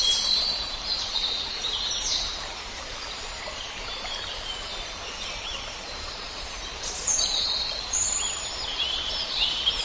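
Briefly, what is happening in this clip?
Birds chirping, with many short, high calls following one another closely throughout, over a steady background hiss.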